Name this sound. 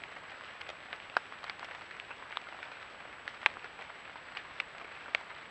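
trail camera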